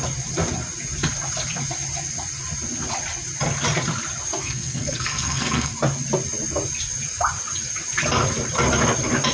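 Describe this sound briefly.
Water droplets sizzling away on a heating non-stick pan.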